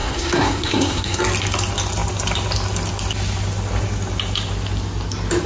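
Potato patties (aloo tikki) frying in shallow oil in a pan: a soft, steady sizzle with scattered crackles and a few light clicks.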